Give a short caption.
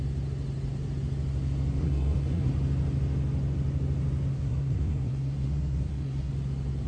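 Helicopter in flight heard from inside the cabin: a loud, steady drone with a strong low hum.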